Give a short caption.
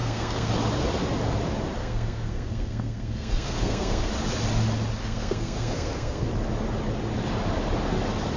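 Ocean waves washing in on the shore.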